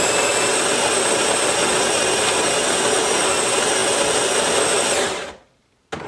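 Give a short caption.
Jura Capresso Impressa F9 super-automatic espresso machine's built-in grinder grinding beans for a strong coffee.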